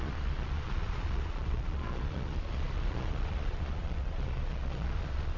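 Strong wind buffeting the microphone, a loud steady rush with a heavy low rumble.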